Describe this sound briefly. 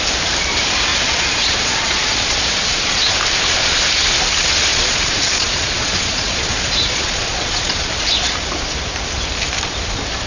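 Steady hiss of water, falling rain or running water, laid as a nature-ambience soundtrack, with occasional short chirps over it.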